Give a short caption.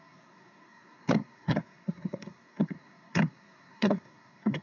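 Computer keyboard and mouse.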